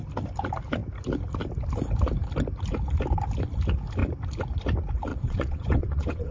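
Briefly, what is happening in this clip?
An American pocket bully puppy lapping water.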